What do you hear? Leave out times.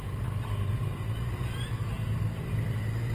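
Motorcycle engine running close by, a steady low rumble, with faint engine sound from a motorcycle riding around the lot further off.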